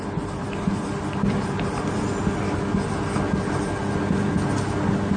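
Marker pen writing on a whiteboard: a faint run of short strokes as a phrase is written out.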